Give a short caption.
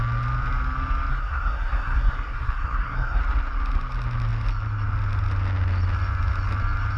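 Racing kart engine heard onboard at racing speed, its pitch climbing as it revs out along the straights and dropping off into the corners, again and again.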